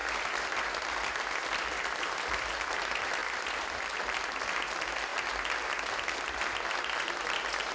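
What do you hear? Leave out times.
Audience applauding: dense, steady clapping from a large seated crowd that starts abruptly and keeps up at an even level throughout.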